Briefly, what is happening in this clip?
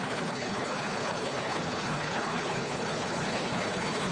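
Intercity passenger train, headed by an EP07 electric and a class 754 diesel locomotive, passing at speed.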